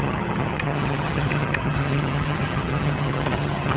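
Steady engine and road rumble heard inside a moving car's cabin, with a few brief clicks scattered through it.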